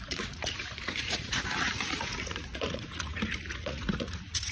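Bernese mountain dog slowly chewing a dried tendon chew: faint, irregular crunching and clicking.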